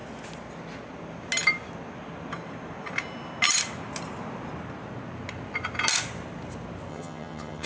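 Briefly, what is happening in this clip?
Steel and brass clutch plates of a Twin Disc MG509 marine gear clinking against each other and the splined hub as they are set one at a time onto the clutch pack.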